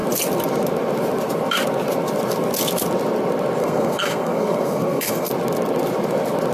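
Thick canned crushed tomatoes sliding and plopping out of tipped tin cans into a slow cooker's ceramic crock, over a steady hiss. There are three short sharp clinks, about one every two and a half seconds, from a tin can knocking against the crock.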